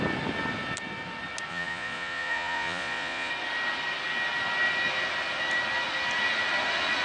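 Airbus A320's IAE V2500 turbofan engines whining steadily with a high tone during the landing roll just after touchdown, growing louder toward the end.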